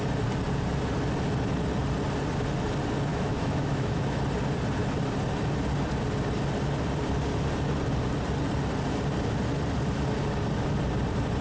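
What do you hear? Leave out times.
Light aircraft's piston engine and propeller heard from inside the cockpit.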